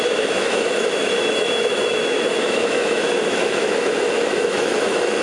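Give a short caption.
Homemade gas forge running with a vacuum cleaner as its air blower: a steady, even rushing noise of burner and blower, with a faint high whine that comes and goes.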